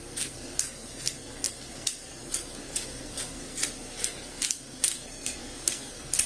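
Hand-twisted pepper grinder cracking mixed peppercorns on a coarse setting: a short gritty crunch with each twist, about two and a half a second, in an even rhythm.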